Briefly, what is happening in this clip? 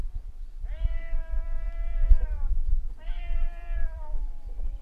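Stray cats yowling at each other.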